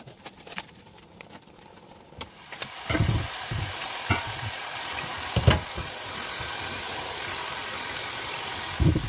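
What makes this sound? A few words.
running water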